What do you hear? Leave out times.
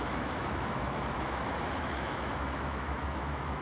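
Road traffic: motor vehicle engines running at low revs.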